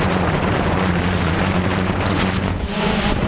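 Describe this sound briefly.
DJI Phantom quadcopter's four electric motors and propellers droning steadily, heard close up from the GoPro mounted on the drone, the pitch shifting slightly now and then as it manoeuvres. Wind rushes over the microphone throughout.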